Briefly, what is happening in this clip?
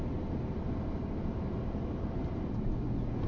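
Steady engine and road noise inside a truck's cab at expressway speed, with a constant low hum.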